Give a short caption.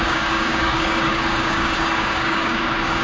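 Metal lathe running at speed with a steady hum and whir, its chuck spinning an aluminum part against a turning tool.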